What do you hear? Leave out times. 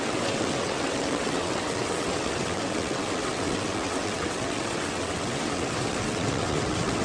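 Steady heavy rain pattering on clay tile roofs and foliage.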